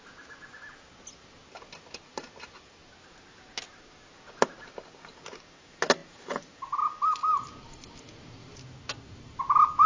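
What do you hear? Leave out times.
Hand tools clicking and scraping on the cast-iron parts of an antique mechanical coin bank as its screws are worked loose.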